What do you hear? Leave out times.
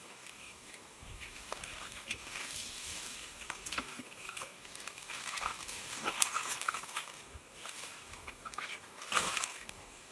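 Hands sloshing and splashing in shallow muddy water, groping through the mud for fish in irregular bursts.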